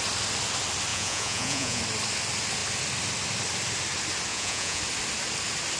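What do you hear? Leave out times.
Steady rush of a small waterfall pouring down a rock face and splashing onto the rocks below.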